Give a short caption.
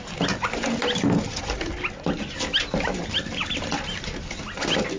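A brood of young partridges moving and pecking on gravelly litter in a cardboard box: many small taps, scratches and rustles.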